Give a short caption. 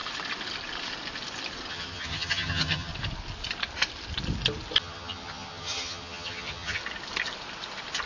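Steady rain falling.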